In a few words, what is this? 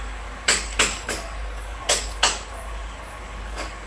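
fork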